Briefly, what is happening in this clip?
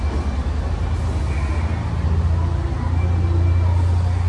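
JR 381 series electric limited express train pulling into a station platform.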